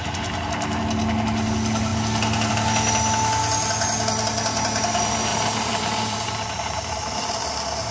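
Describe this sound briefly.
The Mirage volcano attraction erupting.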